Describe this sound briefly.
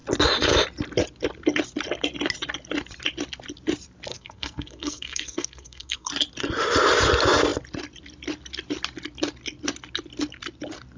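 Close-miked chewing of a large oyster with a chopped garlic, chili and scallion topping: wet, crunchy mouth sounds with many small clicks.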